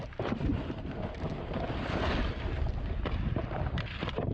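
Wind buffeting the microphone and skis hissing over packed snow during a fast downhill run, with a few sharp knocks, one about half a second in and several close together near the end.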